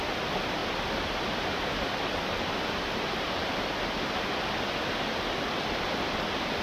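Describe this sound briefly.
Waterfall cascading over rocks: a steady, even rush of falling water.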